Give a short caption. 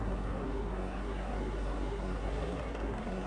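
Paramotor's Top 80 two-stroke engine and propeller running steadily in flight.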